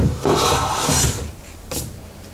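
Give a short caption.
Hand plane shaving the face of an oak board.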